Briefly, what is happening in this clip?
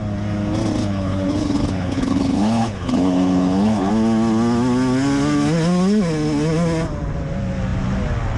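TM 125 MX two-stroke motocross bike engine revving hard, its pitch climbing and dropping again and again as the rider opens the throttle, shifts and rolls off. A steady rush of wind over the helmet-mounted microphone runs underneath.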